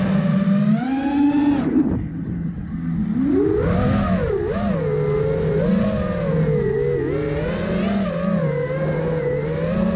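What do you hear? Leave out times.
Motors and propellers of a five-inch FPV racing quadcopter, an iFlight Nazgul Evoque F5, buzzing, the pitch rising and falling with the throttle.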